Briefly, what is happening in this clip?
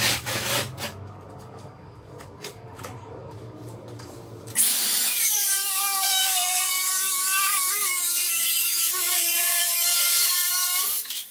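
Galvanized sheet steel dragged across a steel welding table, screeching with a wavering pitch in two long stretches.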